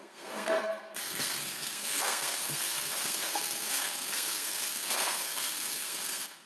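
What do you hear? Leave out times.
Wet rug cleaning on a tiled floor: a squeegee working water across the rug.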